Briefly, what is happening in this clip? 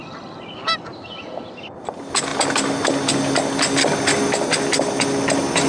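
A series of short honking bird calls over quiet ambience.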